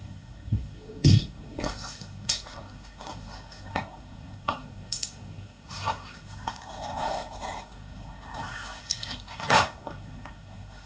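Cardboard packaging and a small plastic action figure being handled: scattered rustles, light clicks and taps, with a sharper click about nine and a half seconds in.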